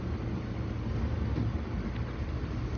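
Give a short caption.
City bus under way: engine and drivetrain noise over road rumble.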